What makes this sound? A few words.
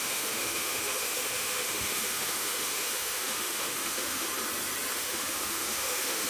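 hair dryer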